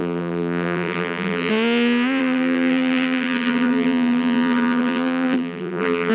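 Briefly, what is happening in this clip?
Triumph 675 three-cylinder motorcycle engine in an Ape proto race car, driven hard on snow.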